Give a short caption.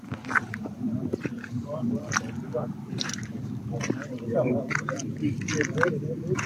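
Irregular crunching and clicking footsteps on wet, gritty ground strewn with debris, over a low murmur of voices in the background.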